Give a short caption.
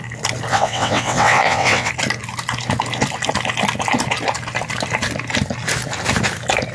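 Short-muzzled dog eating a soft meal of chicken, rice and vegetables from a plastic container, close up.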